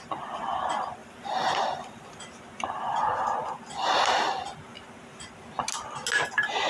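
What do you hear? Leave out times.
Slow, heavy breathing close to the microphone.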